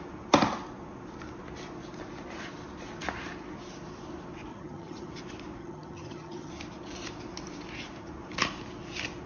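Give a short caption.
Cardboard packaging handled: scattered light taps, rubs and paper scuffs as a bit sleeve is lifted from its box.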